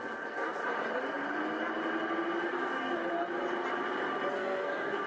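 Karosa B931E city bus's diesel engine and drivetrain running under way, with its pitch rising in the middle as the bus gathers speed.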